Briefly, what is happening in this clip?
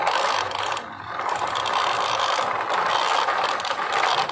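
Plastic toy dump trucks dragged in a line over stony dirt, their wheels and bodies rattling and grinding steadily.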